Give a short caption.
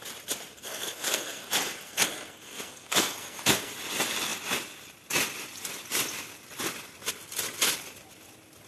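Dry banana leaves and brush crackling and tearing as they are pulled away by hand and hacked with a machete, in irregular short strokes throughout.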